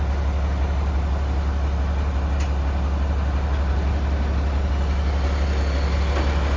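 Crane truck's diesel engine running steadily with a deep, even hum, powering the hydraulic crane as its control levers are worked. Two sharp clicks come about a third of the way in and near the end.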